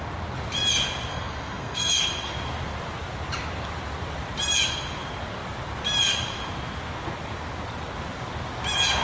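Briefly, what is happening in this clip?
A bird calling outdoors.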